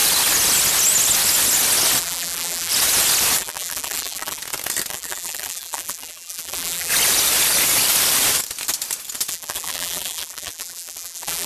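Angle grinder's abrasive cut-off disc cutting through steel channel: a loud, steady, dense hiss of grinding. It stops abruptly twice for a few seconds of quieter, scattered handling sounds as the steel is set in its clamp.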